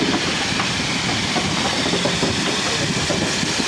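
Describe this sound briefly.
BR Standard Class 4 2-6-0 steam locomotive No. 76084 hissing steam loudly at close range.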